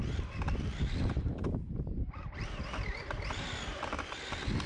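RC drift car driving and sliding on a bare concrete floor: squealing that rises and falls in pitch over a rough rumble, with a brief lull about two seconds in.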